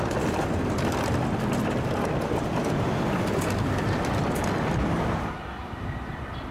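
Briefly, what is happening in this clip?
Roadside ambience.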